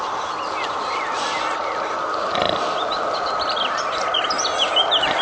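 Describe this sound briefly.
Sow nursing her two-week-old piglets.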